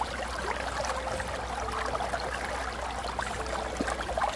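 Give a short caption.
Shallow stream running steadily over stones, with small splashes and dribbles as feet and hands move in the water.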